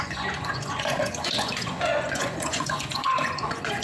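Cranberry juice dripping and splashing in a glass bowl as crushed berries are squeezed by hand, with scattered small drips and ticks.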